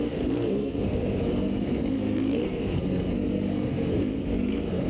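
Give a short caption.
Off-road race vehicle's engine running hard, heard from on board.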